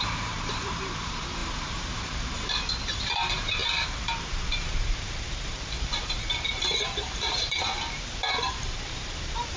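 Tin cans clinking and clanking together in several short, ringing rattles, a pair about three seconds in and a cluster a few seconds later.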